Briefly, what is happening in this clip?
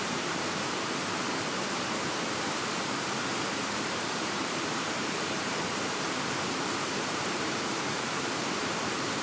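Fast-flowing mountain river rushing steadily over rocks: a dense, unbroken roar of water with no let-up.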